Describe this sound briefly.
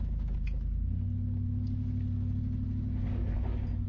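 2006 Nissan Armada's 5.6-litre V8 running at low revs as the SUV drives slowly over a rough dirt trail, heard from inside the cabin, with loose items rattling and clicking as it bumps along.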